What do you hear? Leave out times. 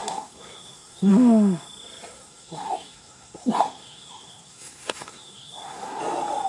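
A man's wordless straining grunts and exclamations while handling a large python.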